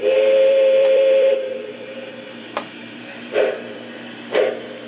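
O scale Lionel model of a Pennsylvania Railroad K4s steam locomotive sounding its whistle for departure: one long, steady chord-like blast that stops about one and a half seconds in. A click and then two short sharp sounds about a second apart follow near the end.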